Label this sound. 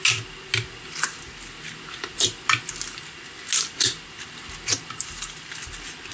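slime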